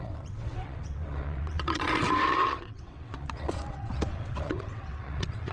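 A person shouts loudly for under a second about one and a half seconds in. This is followed by several sharp, irregularly spaced pops of paintball markers firing, over a steady low rumble.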